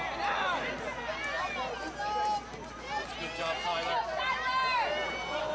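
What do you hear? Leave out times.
Several voices shouting and calling out at once across an outdoor soccer field during play, overlapping throughout with no clear words.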